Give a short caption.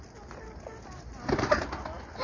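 A flock of chickens clucking and calling while they feed on scattered grain, in short scattered calls.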